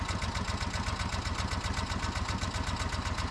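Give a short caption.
Boat motor running steadily and loudly, a fast, even pulsing with a strong low rumble.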